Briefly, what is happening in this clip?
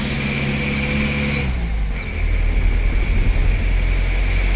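Car engine and road noise heard from inside a moving vehicle, with a steady engine note.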